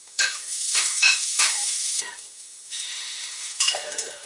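Hot stainless steel frying pan sizzling as beaten tamagoyaki egg mixture goes in. A loud hiss for about the first two seconds, then quieter sizzling with small clicks.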